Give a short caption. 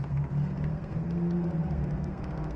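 Steady low rumble with a few faint clicks.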